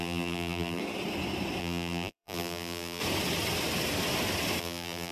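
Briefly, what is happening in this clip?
A four-wheel-drive combine harvester running steadily while harvesting rice paddy: its engine and threshing machinery make a continuous loud drone.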